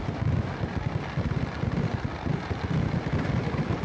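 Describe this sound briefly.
Festival fireworks display.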